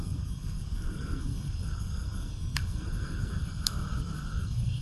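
Outdoor ambience: faint insects chirping and short bird calls over a low steady rumble, with two sharp clicks about three and four seconds in.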